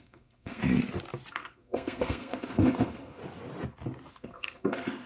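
A cardboard product box and its bubble-wrap packaging being handled and slid about on a wooden table, with scraping and rustling in short spells and one sharp knock about two and a half seconds in.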